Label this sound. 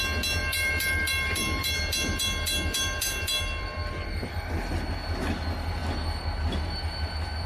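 crossing bell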